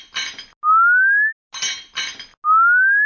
Cỗ Máy Hoạt Hình
Audacity:
• Copy 1 from 1.619s to 2.030s
• Copy 2 from 5.480s to 5.879s
• Create→Add New→Stereo track (right)
• Paste copy 1 (at 0.000s)
• Paste Copy 2 (at 0.410s)
• Generate→Silence… (at end: 0.810s)
Duration: 00h 00m 00.100s
• Generate→Chirp... (at 0.910s)
- Waveform: Sine
- Start
Frequency: 1200
Amplitude: 0.7
- End
Frequency: 1800
Amplitude: 0.4
- Interpolation: Linear
- Duration 00h 00m 00.700s
• Effect→Fade In (from 0.910s to 0.982s)
• Effect→Fade Out (from 1.540s to 1.610s)
• Generate→Silence… (at end:1.610s)
Duration: 00h 00m 00.200s
• Effect→Repeat
Number of repeats to add: 9